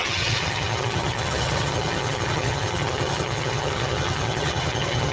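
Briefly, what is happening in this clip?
Honda single-cylinder four-stroke motorcycle engine running steadily at idle, with an even low pulsing, warming up so the oil will drain freely.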